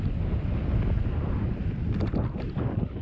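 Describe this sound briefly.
Wind buffeting the microphone of a camera on a mountain bike riding fast downhill, over a steady rumble of knobby tyres rolling on dry dirt and gravel, with scattered clicks and rattles from the bike over bumps.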